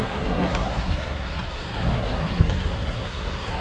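Wind buffeting the microphone in a steady, uneven rush, with faint voices of people talking nearby.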